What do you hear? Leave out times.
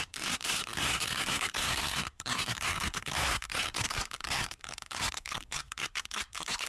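A grey Velcro patch pressed onto and ripped off the Velcro face of a game disc, over and over: a crunchy, crackling rip with brief breaks between strokes.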